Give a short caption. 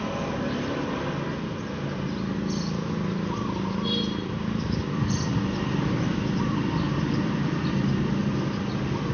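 Roadside ambience.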